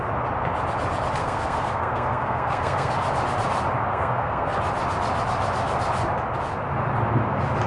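Hand sanding with 150-grit abrasive on a knife handle of birch scales and stainless mosaic pins: quick back-and-forth scratching strokes that stop briefly a few times. The pin is being worked flush with the wood.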